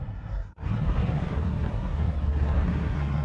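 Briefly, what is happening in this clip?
Wind buffeting the microphone, a heavy low rumble.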